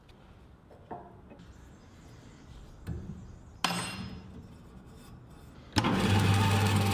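A sharp metal clank about halfway through, then the WP210 metal-cutting band saw starts up suddenly near the end and runs steadily with a low hum.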